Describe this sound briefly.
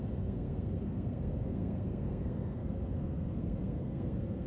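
Steady jet airliner cabin noise: an even rumble of the engines and airflow, with a faint steady hum running through it.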